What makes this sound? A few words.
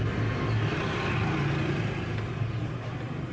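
vehicle engine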